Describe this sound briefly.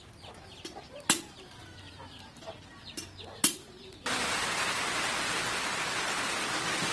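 Chickens clucking in the background.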